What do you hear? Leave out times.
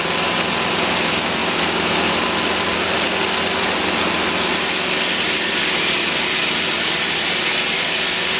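Mobile Dimension portable circular-blade sawmill running at full speed as its carriage cuts along a log: a steady engine drone under the hiss of the blade through the wood.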